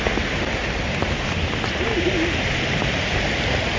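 Steady rush of water, with a few faint clicks and a brief faint wavering tone about halfway through.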